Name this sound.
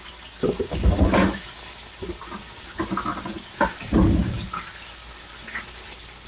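dishes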